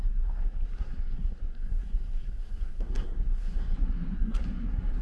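Steady low rumble of a car ferry's engines and hull heard on board, with a couple of sharp clicks about two and a half and four seconds in and a steady hum coming in near the end.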